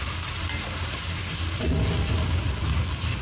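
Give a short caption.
Sliced red onions sizzling as they fry in hot cooking oil in a metal wok.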